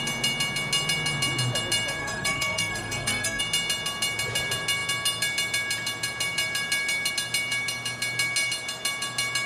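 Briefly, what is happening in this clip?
Reading & Northern 2102, a 4-8-4 steam locomotive, working toward the listener from a distance, with people talking nearby for the first two thirds.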